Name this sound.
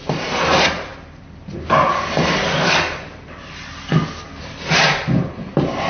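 filling knife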